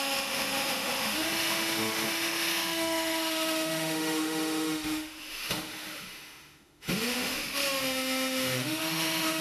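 Cordless drill with a 2 mm (1/8-inch) bit drilling into the mortar joint around a glass block: the motor speeds up and runs steadily, stops about five seconds in, and starts up again about two seconds later, rising in pitch as it gets back up to speed.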